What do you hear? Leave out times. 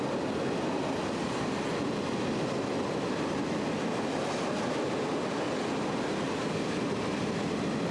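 Freight train cars rolling past at close range: the steady, unbroken noise of steel wheels on rail as car after car goes by.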